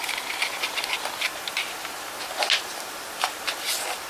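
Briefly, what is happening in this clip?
Origami paper rustling and crinkling as it is folded by hand, with fingers pressing and smoothing the creases flat: a faint string of soft crackles and taps.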